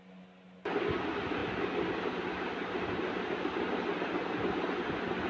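A steady rushing background noise, like a room fan or air conditioner, that starts abruptly about a second in after near quiet with a faint hum.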